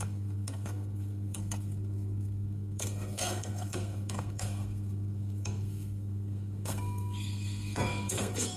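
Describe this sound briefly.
A metal spatula clicking, tapping and scraping against a non-stick frying pan as a thin pancake is turned and lifted out, with a dozen or so separate sharp knocks.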